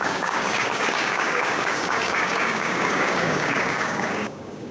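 Audience applauding in a hall, cut off abruptly near the end.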